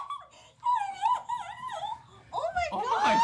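A teenage girl screaming and sobbing with joy: short high-pitched cries in quick bursts, then a long, loud high scream near the end as other voices join in.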